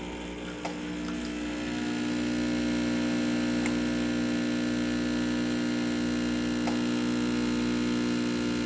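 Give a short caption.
Oster Prima Latte II espresso machine's pump humming steadily while it brews coffee into a glass cup.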